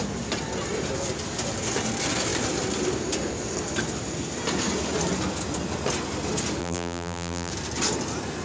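Freight train tank wagons rolling past close by: a steady rumble of wheels and bogies on the rails, with sharp clacks about once a second as the wheels cross rail joints.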